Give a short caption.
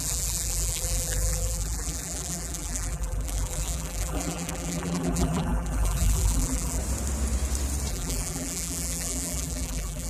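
Sambal-marinated yellow croaker sizzling in a wire grilling basket over charcoal: a steady high hiss.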